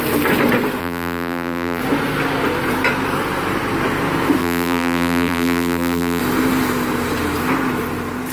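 Kato HD512E tracked excavator's diesel engine running steadily while it digs and moves soil, with a few short knocks.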